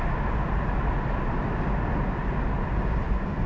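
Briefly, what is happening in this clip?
Lexus LC 500's 5.0-litre naturally aspirated V8 running steadily while driving.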